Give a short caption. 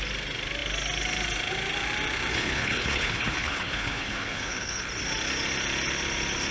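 Go-kart engine at speed.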